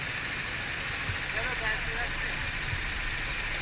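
Several rental go-kart engines idling steadily while the karts stand lined up.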